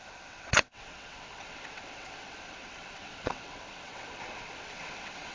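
Steady rushing noise of storm surf and wind on a rocky shore in typhoon conditions. Two sharp clicks cut through it, a loud one about half a second in and a weaker one some two and a half seconds later.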